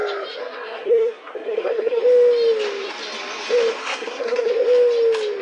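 Domestic doves cooing: a repeated low coo, a short note followed by a longer note that falls in pitch, recurring every couple of seconds.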